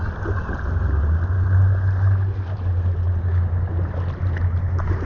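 River water rushing and lapping around a drifting kayak, steady throughout, over a constant low rumble.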